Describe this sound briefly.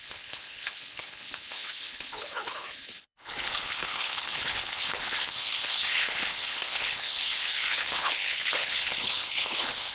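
Cut new potatoes frying in hot oil in an aluminium wok.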